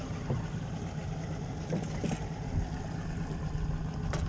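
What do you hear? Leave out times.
Outboard motor running steadily, its note shifting slightly a couple of times, with a few short clicks over it.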